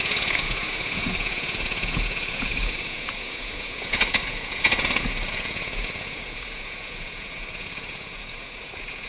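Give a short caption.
Racing kart engine running hard, heard from the kart itself over wind and spray noise on a wet track.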